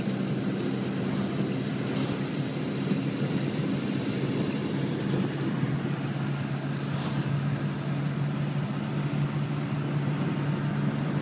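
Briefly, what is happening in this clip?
Steady engine and tyre drone heard from inside a car's cabin on a wet road.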